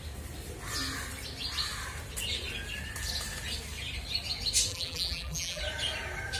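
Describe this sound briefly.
Several small birds chirping and trilling, short overlapping calls throughout with a few brief whistled notes, over a low steady rumble.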